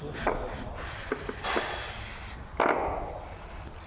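Short hisses of an aerosol lubricant spray and gloved hands rubbing over the metal housing of a rear-axle AWD coupling, with a sharp knock about two and a half seconds in.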